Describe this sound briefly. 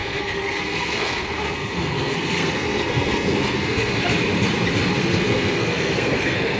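Freight train of covered hopper wagons rolling past close by: a continuous rumble of wheels on rail, with a steady high ringing squeal from the wheels and a few faint clicks over the rail joints.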